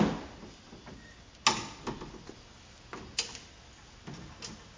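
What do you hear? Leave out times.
Ford F-150 tailgate step in use: a run of sharp metal clicks and clacks as the folding step and the telescoping grab handle are pulled out and lock into place.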